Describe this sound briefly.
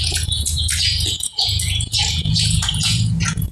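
A young pig eating dry feed from a bowl: a quick, irregular run of small wet smacking and crunching clicks as it chews and noses through the food. A low steady hum sits underneath.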